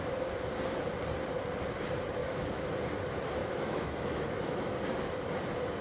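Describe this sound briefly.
Vintage metro train car in motion, heard from inside the car: a steady rumble of the wheels and running gear with a constant mid-pitched whine and a few faint ticks.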